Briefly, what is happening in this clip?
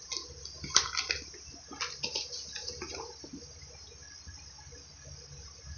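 Hands handling a plastic Blu-ray case and pulling out and unfolding its paper insert.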